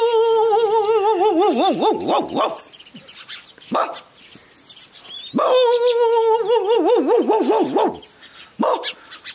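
A man imitating a dog: long whining howls with a wobbling pitch, each opening with a sharp yelp and sinking at the end. Two howls of about three seconds each, with a short yelp between them, and a third howl starting near the end.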